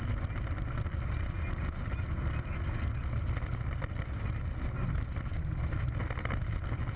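In-car sound of a Peugeot 206 XS rally car driven hard on a gravel stage: a loud steady rumble of engine and tyres on loose gravel, with scattered clicks of stones striking the car.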